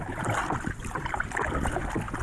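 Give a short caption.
A small paddled wooden boat on the water as a nylon gill net with floats is paid out over its side: irregular splashing and light knocks.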